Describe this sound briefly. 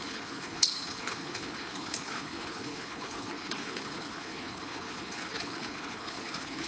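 Hammer blows driving a Timken bearing race down into a front hub.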